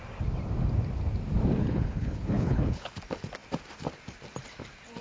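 Low rumble of wind on the microphone for a couple of seconds, then a quick irregular run of light clicks and taps as a haltered horse is led on a chain lead shank.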